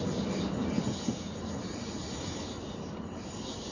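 Class 450 Desiro electric multiple unit pulling away and receding, its wheels on the rails making a steady rushing rumble. The sound grows quieter about three seconds in as the train draws away.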